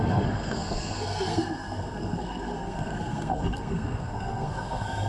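Steady underwater noise with a low drone, as picked up by a diver's camera below the surface.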